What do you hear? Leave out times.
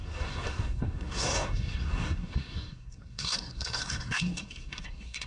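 Evil Energy stainless steel butt-joint exhaust band clamp halves clinking and rattling as they are handled and fitted around a broken 2.25-inch exhaust pipe: a scatter of small metal clicks.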